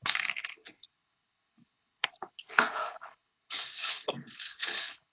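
Several short bursts of rustling and scraping close to a computer microphone, with a few sharp cracks, separated by silences.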